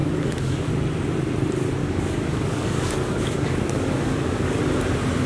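Steady low rumble of a motor vehicle engine running nearby, with a few faint clicks about two and a half seconds in.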